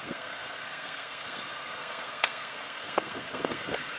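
Truck-mounted crane's diesel engine running steadily. A sharp click comes about halfway through, and a cluster of clicks and knocks follows near the end.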